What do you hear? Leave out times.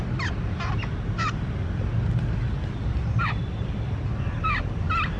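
Jungle babblers chattering: rapid runs of short, harsh, squeaky calls that come in bursts with brief lulls between them.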